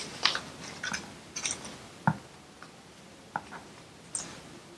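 Small paper cut-outs being handled and set down on a sheet of paper: scattered light clicks and taps, then a louder rustle of paper near the end.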